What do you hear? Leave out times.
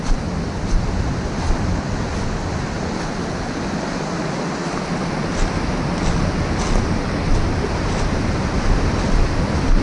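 Rushing mountain creek tumbling over rocks: a steady rush that grows gradually louder.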